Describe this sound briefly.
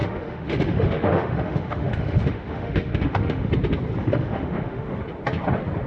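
New Year's Eve fireworks going off all over the city at once: a continuous deep rumble of distant booms with dense, sharp bangs and crackling throughout.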